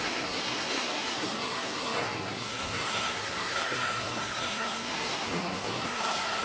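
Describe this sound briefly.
Rotary wagon tippler turning a loaded iron ore wagon over, with a steady, loud rushing noise of ore pouring out of the tipped wagon.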